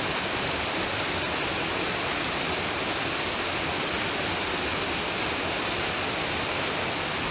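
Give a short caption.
Small forest waterfall and shallow stream rushing and splashing over rocks.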